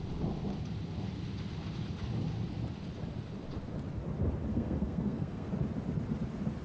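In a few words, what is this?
noise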